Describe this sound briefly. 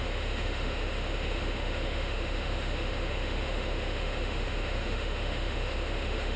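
Tow truck's engine idling steadily.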